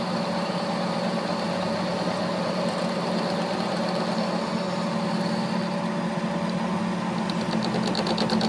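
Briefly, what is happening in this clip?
Metal lathe running steadily while a tool bit turns down a welded steel CV joint axle shaft.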